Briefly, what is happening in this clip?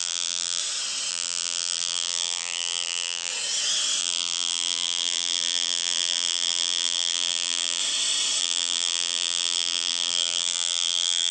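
Handheld gas soldering torch flame hissing steadily as it heats a fluxed copper pipe joint on a ball valve, wavering briefly a couple of times.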